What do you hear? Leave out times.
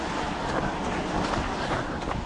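Wind and handling noise on a handheld camera's microphone while running, a steady low rumble with the runners' footfalls on wet pavement ticking through it.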